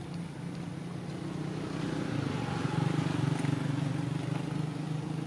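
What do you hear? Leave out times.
A passing motorbike's engine.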